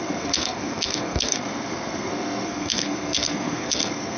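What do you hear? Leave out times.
Key taps on an Android phone's on-screen keyboard while an email address is typed.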